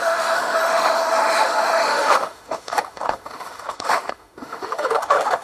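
Hand ice auger boring through clear ice: a steady grinding that stops sharply about two seconds in, followed by irregular crunching and scraping of ice chips as the blades work the hole.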